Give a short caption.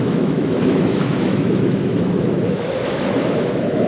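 Stormy sea: waves surging with wind, swelling a few times.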